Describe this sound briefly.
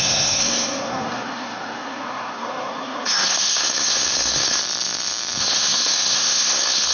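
Wire-feed (MIG) welder arc welding steel exhaust pipe joints, a steady hiss.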